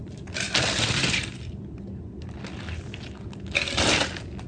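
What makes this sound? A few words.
ice cubes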